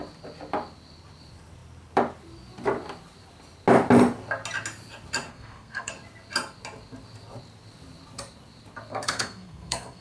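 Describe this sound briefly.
Steel parts and hand tools of a manual pipe bender clinking and knocking irregularly as it is taken apart, with steel pins and nylon rollers lifted off and set down on a wooden workbench.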